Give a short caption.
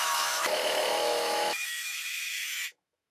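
Electric scroll saw running and cutting through a wooden board, heard in short clips that change abruptly.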